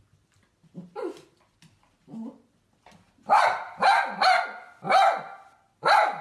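Small dog barking: a few faint soft woofs, then five loud barks in quick succession.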